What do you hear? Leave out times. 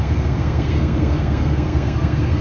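Moving bus: steady engine and road rumble, with vehicle horns honking.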